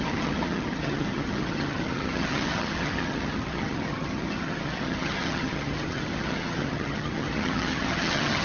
workum, het zool: marina, berth h - the city, the country & me: marina, aboard a sailing yacht
rain hits the tarp
the city, the country & me: july 18, 2009
Workum, The Netherlands, 18 July 2009, 13:18